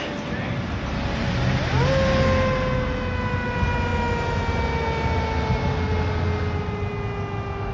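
Fire engine's mechanical siren, responding and moving away: a wailing tone that slides slowly down, is wound back up sharply about one and a half seconds in, then slowly falls again. Low traffic rumble underneath.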